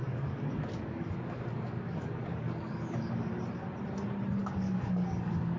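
A steady low mechanical hum, with a steadier pitched tone coming in about two-thirds of the way through, and a few faint clicks.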